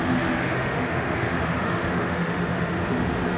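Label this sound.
airplane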